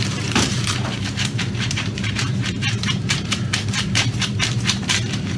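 Clear plastic protective film on an acrylic glass panel crinkling and rustling in a quick, irregular run of crackles as it is handled, over a faint steady low hum.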